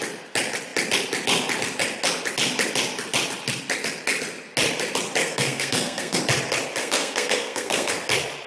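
Metal taps of tap shoes striking a studio floor in a rapid, steady rhythm of several taps a second: a dancer running a pattern of shuffles and shuffle ball changes at medium tempo.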